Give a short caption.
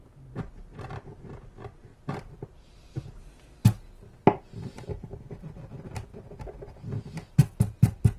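A chisel scraping the finish off a guitar's spruce top under the bridge, in short scratchy strokes.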